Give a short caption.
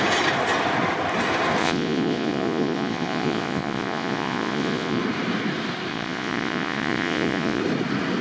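Heavy snow-clearing machinery and vehicles running, a steady noise with no distinct events.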